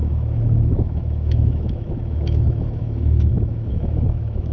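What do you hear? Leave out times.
Fishing boat's motor running steadily at low speed, a constant low rumble.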